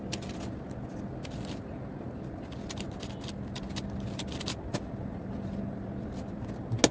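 Plastic Rubik's cube layers being turned by hand, clicking in irregular short runs, with one sharper click near the end.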